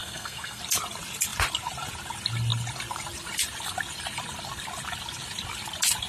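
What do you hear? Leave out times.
Shallow water trickling through a woven bamboo fish trap set in a rice-field channel, with several short sharp clicks at irregular intervals.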